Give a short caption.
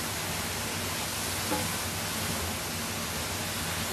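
Zucchini ribbons sizzling in butter in a hot electric skillet: a steady hiss.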